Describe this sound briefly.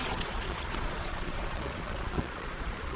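Running water.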